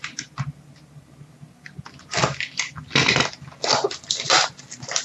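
Cellophane shrink wrap on a sealed hockey card box crinkling as it is handled and pulled open. A few light handling clicks come first, then a run of short, scratchy crinkles from about two and a half seconds in.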